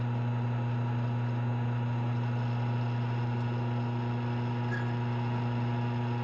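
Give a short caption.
Milling machine spindle starting suddenly and running with a steady hum while a fluted bit opens up a wheel-stud hole in a steel hub flange.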